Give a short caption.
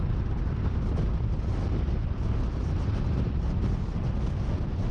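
Car driving along, with a steady low rumble of road and wind noise.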